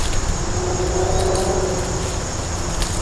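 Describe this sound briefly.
Climbing rope being hand-coiled into a butterfly coil: soft rope swishes with a few sharp slaps and clicks scattered through, over a steady high chirring of insects.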